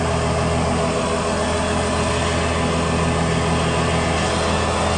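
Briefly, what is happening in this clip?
Tractor engine running steadily while working, most likely pulling a no-till seeder.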